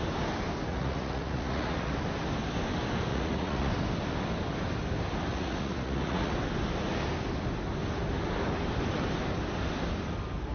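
Airbus A321 airliner's jet engines heard from below as it flies overhead: a steady, even rushing roar with no change in pitch.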